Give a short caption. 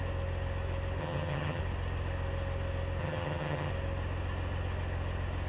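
Caterpillar C15 diesel engine of a Peterbilt 379 semi truck running steadily at low revs, a deep even drone.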